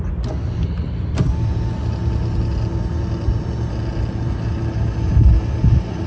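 Power seat motor whirring as the seat is driven by its side switch: a steady whine that starts about a second in, with a couple of thumps around five seconds in.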